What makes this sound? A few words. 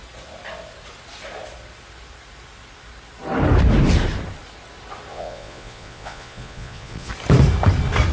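bowling ball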